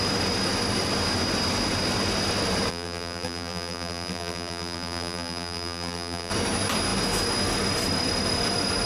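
Steady machine hum with a faint high whine running through it. About six and a half seconds in comes one sharp click, then two faint ticks.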